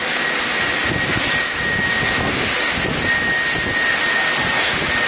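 Sawmill machinery running steadily as a log carriage rolls along its rails, with a thin steady high whine and a faint regular tick about once a second.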